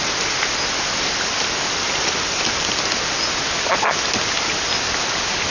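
A crested kingfisher giving a short, harsh double call about three and a half seconds in, followed by two sharp clicks, over a steady faint hiss.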